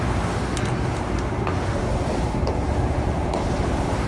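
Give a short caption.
Mop head tapping on a hardwood floor.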